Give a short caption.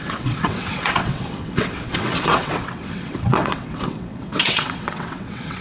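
Scattered light knocks and scrapes of handling.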